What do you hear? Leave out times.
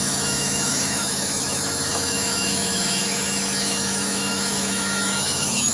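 Band sawmill's electric machinery running with a steady hum and a high hiss.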